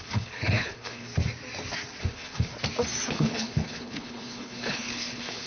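A string of soft, irregular thumps and bumps, about one or two a second, with a few short voice sounds near the start and a faint steady hum in the second half.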